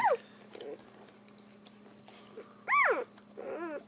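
Two-day-old Boxer puppies squealing: a loud squeal that rises and falls at the start and another about three seconds in, with shorter wavering whimpers between and near the end.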